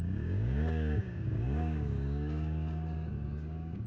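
Snowmobile engine idling and revved up twice in quick succession, the pitch rising and falling each time, then settling back to a steady run.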